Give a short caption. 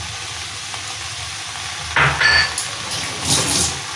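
A pan of rice pulao sizzling gently.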